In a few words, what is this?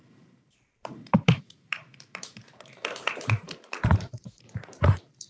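tapping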